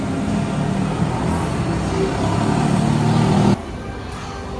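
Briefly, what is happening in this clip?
Baldwin 4-4-0 steam locomotive running, growing steadily louder.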